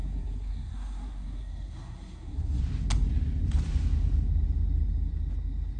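Low, steady rumbling drone of a film soundtrack, with a single sharp click about two and a half seconds in and a short rush of noise just after.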